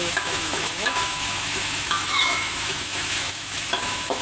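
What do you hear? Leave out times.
Pounded shallots, garlic and curry sizzling in hot oil in a steel wok, with a metal spatula scraping and tapping against the pan as it is stirred.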